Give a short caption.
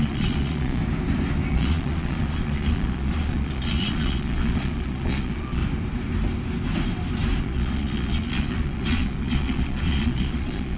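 Freight train wagons rolling past on the track: a steady low rumble with many short, high clicks and squeaks from the wheels and rails.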